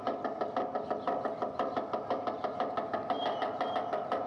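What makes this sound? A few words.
drum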